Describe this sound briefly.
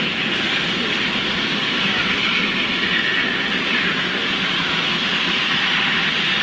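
Steam locomotive running on rails, heard close up from beneath its frame: a steady, loud rumble and clatter of the driving wheels and side rods.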